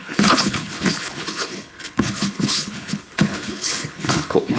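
Cardboard shipping carton being opened by hand, its taped flaps pulled apart with crackling and rustling of cardboard and plastic wrapping. The sound comes in three bursts.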